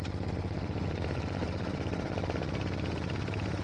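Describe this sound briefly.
Motorcycle engine running steadily while riding, a deep, even drone that holds unchanged throughout.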